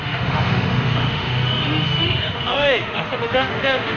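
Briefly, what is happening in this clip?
Porsche Boxster's power-operated soft top folding open, a steady mechanical hum.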